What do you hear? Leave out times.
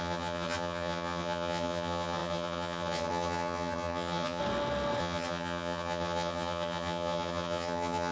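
Photocopier running: a steady mechanical hum with a high whine that starts suddenly.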